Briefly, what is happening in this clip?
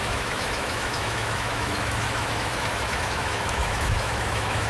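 Steady rain falling, an even dense hiss of drops.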